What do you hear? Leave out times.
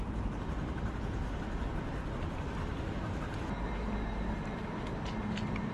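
Train running: a steady rumble and rush of noise.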